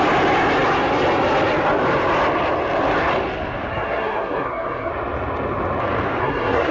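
Loud jet noise from a Saab JAS 39 Gripen's single Volvo RM12 turbofan as the fighter pulls through tight aerobatic turns. The noise eases a little about three seconds in and swells again near the end.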